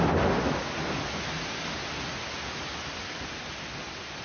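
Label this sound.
thunderstorm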